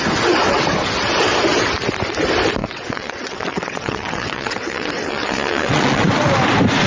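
Floodwater rushing and splashing, a steady rough noise that gets louder about five and a half seconds in.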